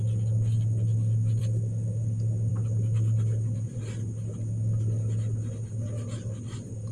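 Pen scratching on paper as a short handwritten label is written, in a run of quick, faint strokes over a steady low hum.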